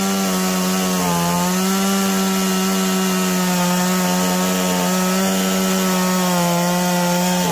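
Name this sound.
chainsaw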